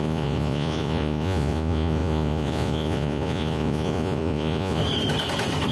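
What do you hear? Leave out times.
Mercedes-Benz Citaro diesel city bus heard from inside the passenger cabin while under way, its engine running steadily under road and body noise. A thin high whine comes and goes over it.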